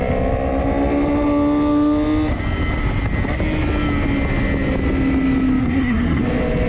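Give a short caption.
Sport motorcycle engine at racing speed, its pitch climbing several times as it accelerates hard and dropping on the gear changes and under braking, under loud wind rush on the microphone.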